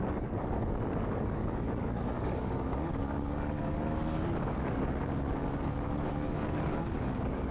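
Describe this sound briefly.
Bajaj Pulsar NS400Z's single-cylinder engine pulling hard at speed, its pitch climbing and falling back several times as the rider works the throttle and gears, under heavy wind rushing on the microphone.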